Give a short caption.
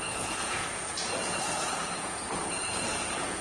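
Medical sterilization reel and pouch bag making machine running.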